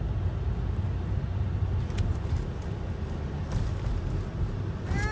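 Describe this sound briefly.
Steady low road and engine rumble inside a moving car's cabin.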